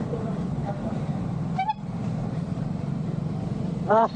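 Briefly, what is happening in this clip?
Motorcycle and tricycle engines running steadily in slow traffic close by, a low even hum.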